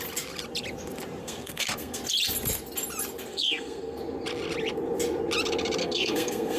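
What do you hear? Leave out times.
Budgerigars chirping and chattering close up: many short, high calls in quick, irregular succession.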